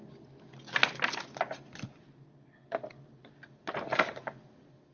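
Paper instruction sheets rustling and crackling as they are handled and unfolded, in several short spells with quiet gaps between.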